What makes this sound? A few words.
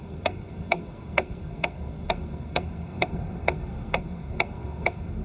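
solar toy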